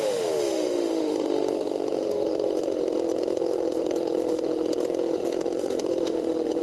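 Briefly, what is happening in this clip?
Ported Echo CS-4910 50 cc two-stroke chainsaw cross-cutting hard red oak.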